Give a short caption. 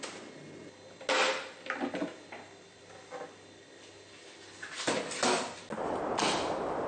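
Knocks and clicks of an electric rice cooker being handled.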